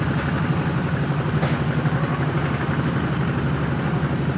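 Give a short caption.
Engines of a hydraulic static pile driver rig and its mounted crane running steadily with an even low drone, with a few faint clicks and clanks now and then.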